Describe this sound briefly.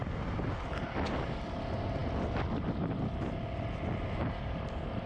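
A 450 dirt bike's single-cylinder four-stroke engine running while riding along a dirt road, under heavy wind buffeting on a helmet-mounted microphone.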